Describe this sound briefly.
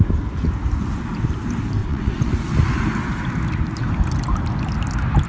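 Shallow stream water running and splashing around a dip net as it is lifted out and handled, over a low, uneven rumble of wind on the microphone.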